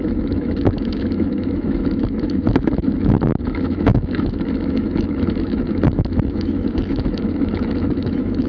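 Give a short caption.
Mountain bike rolling fast over a bumpy grass-and-dirt track, heard through a bike-mounted action camera: a steady low rumble of tyres and wind with frequent small rattles and knocks as the bike goes over bumps.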